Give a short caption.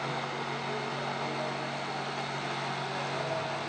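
Hyundai J800 corded jigsaw running steadily while its blade cuts a curve through a 20 mm wooden board: a continuous motor hum under the rasp of the reciprocating blade in the wood.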